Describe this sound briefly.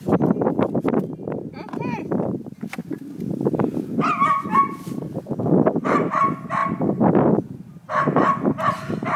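Kennel dogs barking, mixed with a person's voice.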